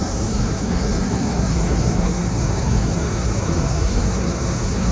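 Loud, steady rushing noise of a fire hose stream spraying water onto a burning LPG (propane) tank, mixed with the sound of the gas fire itself.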